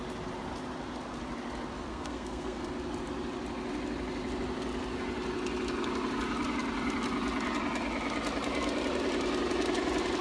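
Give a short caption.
G-gauge model train running on garden track: a steady gear-and-motor hum with wheels clicking over the rails.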